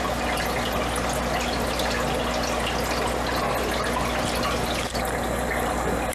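Aquarium water trickling and dripping steadily, with one sharp click about six seconds in.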